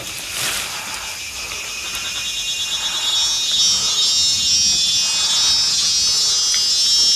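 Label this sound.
insects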